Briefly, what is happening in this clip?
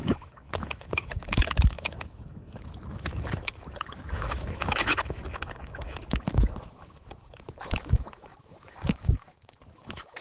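Paddle strokes splashing and water sloshing around an inflatable kayak, in irregular bursts, with a low rumble of wind on the microphone.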